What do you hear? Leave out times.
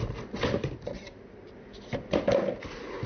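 Cardboard boxes and flaps being pulled and shifted inside a packed shipping carton: irregular knocks, scrapes and rustles of cardboard against cardboard.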